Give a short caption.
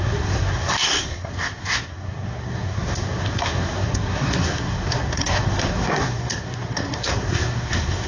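Small metallic clicks and clinks of a T-handle wrench turning the bolts of a scooter's front brake caliper cover, over a low steady hum.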